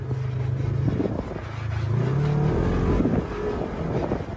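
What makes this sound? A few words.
UTV engine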